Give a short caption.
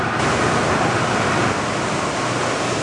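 Steady loud roar of a furnace fire with sparks flying, over a low machinery hum.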